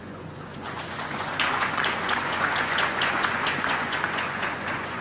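Large audience applauding, the clapping swelling about a second in and thinning out toward the end.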